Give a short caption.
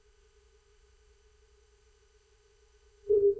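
Videotape slate countdown tone.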